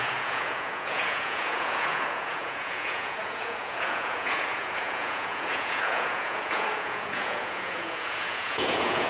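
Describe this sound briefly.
Ice hockey practice on an indoor rink: skates scraping the ice.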